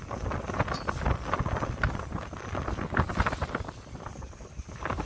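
Wind gusting across the microphone in uneven buffets, over the rushing noise of a fishing boat moving through choppy sea.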